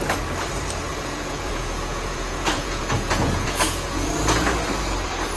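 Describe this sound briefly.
Garbage truck engine running, with repeated knocks and clanks throughout.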